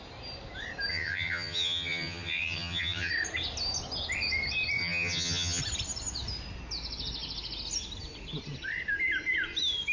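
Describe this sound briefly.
Small songbirds singing.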